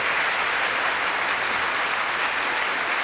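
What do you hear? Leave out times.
The last orchestral chord stops and its echo dies away in the hall.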